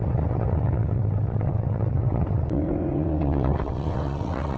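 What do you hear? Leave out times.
A vehicle engine running on the move, with road and wind noise over it.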